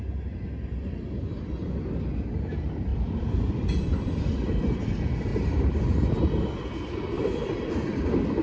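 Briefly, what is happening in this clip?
Freight train rolling past at close range: a steady rumble and clatter of steel wheels on the rails that grows louder.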